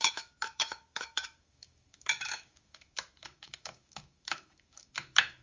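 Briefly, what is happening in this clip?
A metal spoon clinking and scraping against stainless steel cat bowls and an open food can as wet cat food is scooped out and pushed into the bowls.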